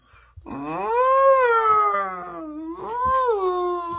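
A dog making long, drawn-out howling moans: one long call that rises then falls about a second in, then a shorter one near the end.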